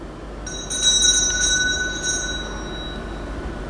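A bell struck several times in quick succession, its clear high ringing dying away over about two seconds.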